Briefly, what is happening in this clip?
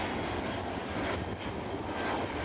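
Airbus A319's twin jet engines at take-off thrust as the airliner climbs away.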